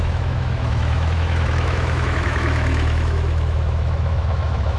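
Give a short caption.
Vintage tractor engines running steadily as a procession of tractors drives past.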